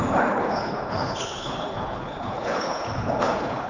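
Rubber-soled court shoes squeaking on a sprung wooden squash-court floor, with a few dull thuds and voices in the background, all echoing in a large hall.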